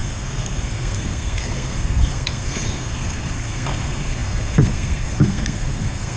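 A few sharp knocks and clicks from a fishing rod and gear being handled against a plastic kayak as a small fish is lifted aboard, the loudest about four and a half seconds in, over a faint steady hiss.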